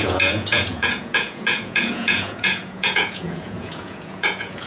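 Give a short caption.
Chopsticks clicking and scraping against a bowl as noodles are picked up, in quick, irregular taps.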